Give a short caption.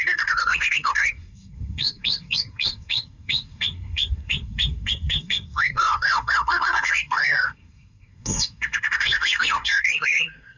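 White-rumped shama (murai batu) singing loudly in varied phrases with short pauses between them. The phrases mix runs of rapidly repeated clear whistled notes with tangles of lower, scratchy warbling.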